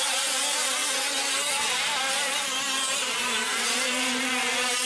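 Several 1/5-scale gas RC trucks' small two-stroke engines buzzing at once, overlapping at different pitches that rise and fall as the trucks accelerate and slow through the track.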